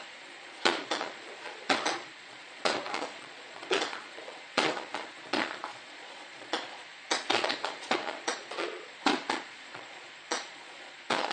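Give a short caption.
Golf balls knocking and clattering as they run through a homemade golf ball sorter and drop into cardboard boxes.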